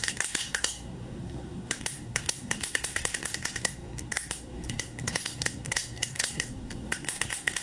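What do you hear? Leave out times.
SRAM Force 22 DoubleTap road shifter's ratchet mechanism clicking in quick runs as the lever is pumped over and over, working fresh wet lube into the internals.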